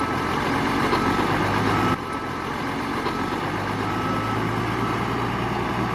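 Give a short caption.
Heavy diesel engine of an earthmoving machine running steadily.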